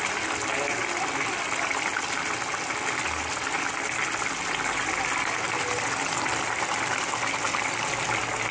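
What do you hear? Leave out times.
Chicken pieces, grated coconut and spices simmering in a pan of oily yellow broth: a steady bubbling of the liquid.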